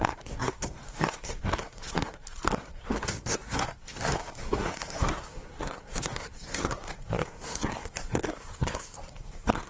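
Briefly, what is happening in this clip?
Ice topped with matcha powder being bitten and chewed.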